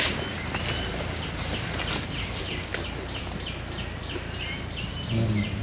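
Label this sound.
forest ambience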